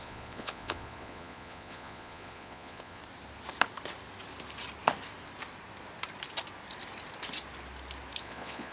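Footsteps crunching on a thin layer of snow over grass: irregular crisp crunches, a few at first and coming thicker from about three seconds in.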